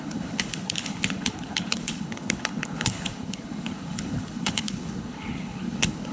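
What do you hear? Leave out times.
Wood fire burning in a steel campfire ring.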